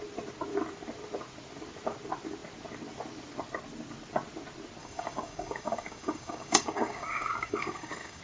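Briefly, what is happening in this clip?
Water boiling hard around kibbeh balls in a metal pot: dense, irregular bubbling and popping, with a metal spoon now and then clinking against the pot.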